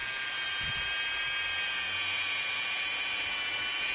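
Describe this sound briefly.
Small electric polisher spinning against a plastic headlight lens.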